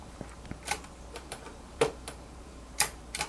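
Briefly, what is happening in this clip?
Computer keyboard keys clicking in irregular bursts with short pauses between, over a steady low fan hum.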